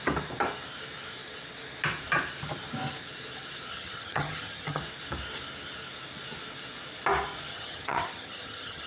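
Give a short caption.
Wooden cutting boards, a wooden tray and woven straw trivets set down and shifted on a wooden counter: a series of irregular light knocks and rubbing. The loudest knock.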